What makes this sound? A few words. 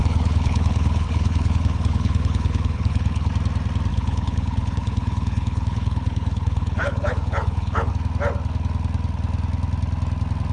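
motorcycle engine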